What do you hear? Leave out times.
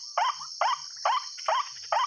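White-breasted waterhen (ruak-ruak) call played back through a small horn loudspeaker as a trapping lure.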